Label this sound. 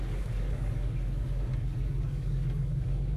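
truck engine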